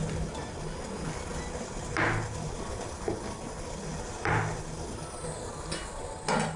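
Kitchen knife chopping a log of potato gnocchi dough into pieces on a plastic cutting board: four short knocks, one of them fainter, over a steady low hiss.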